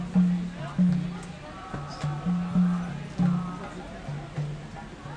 Hare Krishna in the park
Captation : ZOOMH6
Occitanie, France métropolitaine, France, 11 June 2022, 18:00